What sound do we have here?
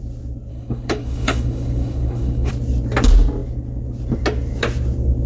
Sound effects > Objects / House appliances
DOORAppl-Samsung Galaxy Smartphone, CU Freezer, Large, Open, Close Nicholas Judy TDC
A large indoor freezer door opening and closing.
close, large, freezer, foley, indoor, open